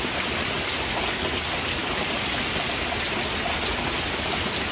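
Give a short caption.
Steady heavy rain falling: an even hiss with many scattered drop ticks, unchanging throughout.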